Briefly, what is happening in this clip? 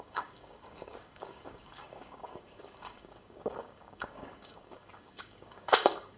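Close-up eating sounds: a person chewing and biting into chicken adobo in coconut sauce with rice, with irregular wet mouth clicks and smacks.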